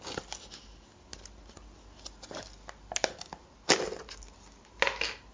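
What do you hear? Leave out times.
Plastic wrappers of Barni sponge cakes crinkling and being torn open, with irregular crackles, rustles and light clicks of packaging handled on a table.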